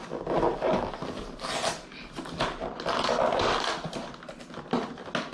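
A cardboard toy box and its plastic packaging being pulled open by hand: irregular crinkling and crackling, loudest about halfway through.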